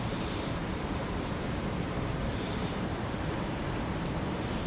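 Steady rushing of water pouring over a small waterfall, an even, unbroken noise.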